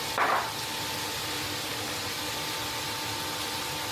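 Steady sizzling of beef strips browning in a frying pan on a portable induction cooktop, with a faint steady hum under it. A short sharp sound about half a second in as a spice jar is opened.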